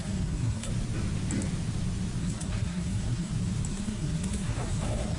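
A handful of separate computer mouse clicks, spaced out, over a low steady hum.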